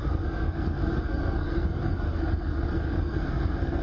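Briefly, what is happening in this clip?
Steady rush of air through a SkyVenture indoor vertical wind tunnel, heard from inside the flight chamber, with wind buffeting the microphone and a steady low hum from the tunnel's fans underneath.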